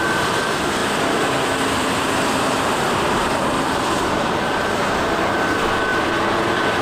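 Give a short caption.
Caterpillar 395 excavator working: a steady diesel engine and hydraulic drone with whining tones that rise and fade.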